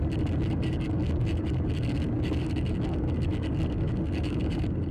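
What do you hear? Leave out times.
Cabin noise of a Boeing 737-800 climbing out: a loud, steady rumble of the CFM56 engines and airflow, recorded heavy and distorted by a camera suction-cupped to the cabin window.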